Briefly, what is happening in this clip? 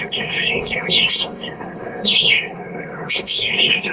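Pet birds chirping and calling over and over in short bursts.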